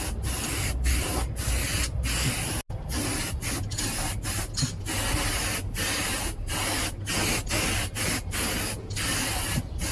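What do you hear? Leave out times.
Aerosol spray paint can hissing in many short bursts close together, as paint is sprayed onto a metal cabinet.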